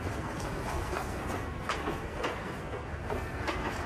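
Passenger coaches rolling slowly past on the track, with a steady wheel rumble and a few sharp clacks of wheels over rail joints, about two seconds in and again near the end.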